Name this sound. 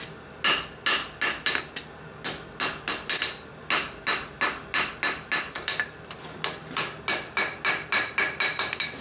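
hammer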